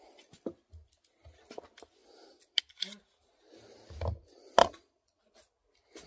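Handling noise: scattered sharp clicks and knocks with rustling in between, the loudest click about four and a half seconds in.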